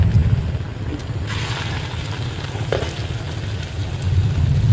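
Vegetable fritters frying in hot oil: a burst of sizzling starts about one and a half seconds in and lasts over a second. A single light knock comes near the end of the sizzle, and a low rumble sits under the start and the end.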